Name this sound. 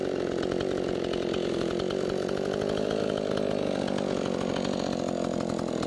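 chainsaw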